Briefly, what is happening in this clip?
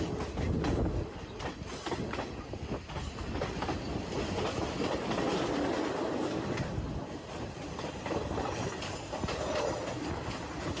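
Passenger train running, heard from an open carriage window: a steady rumble of wheels on the rails with many sharp clicks and clacks.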